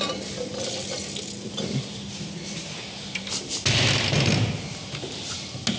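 A sharp knock of glass about four seconds in, followed by a short run of lighter clinks, as a glass coffee server is handled on the counter.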